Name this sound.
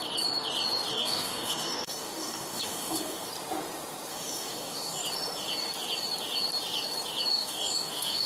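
songbird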